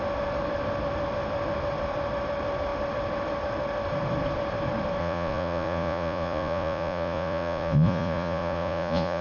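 Small electric pump running steadily with an even hum, pumping wort through a plate chiller. A brief low thump sounds about seven and a half seconds in.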